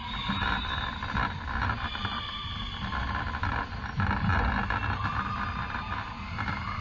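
Indoor volleyball rally on a hardwood court in a reverberant sports hall: ball contacts and shoe squeaks over a steady background din, with the loudest hit about four seconds in.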